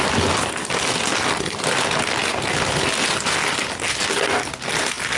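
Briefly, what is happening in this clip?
A clear plastic bag crinkling and rustling as it is pulled off and crumpled from around an inverter, with a few sharper knocks along the way.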